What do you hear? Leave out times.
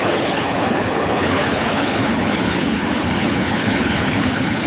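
Freight train passing close by.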